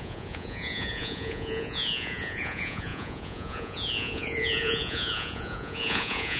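Rainforest ambience: a steady, high-pitched insect drone on two pitches, with birds calling in several short, curving whistles through the middle. A couple of brief knocks near the end.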